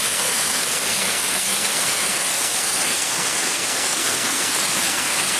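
Rain-swollen stream rushing over rocks: a loud, steady rush of water.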